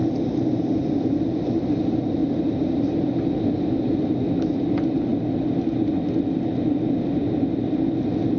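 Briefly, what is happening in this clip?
Steady cabin noise of an airliner on its approach: the underwing turbofan engines and rushing airflow heard inside the passenger cabin, an even low rumble.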